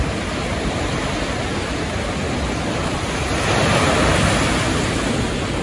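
Sea waves breaking and washing up a sandy beach: a steady rush of surf, with one wave building louder about three and a half seconds in and easing off again.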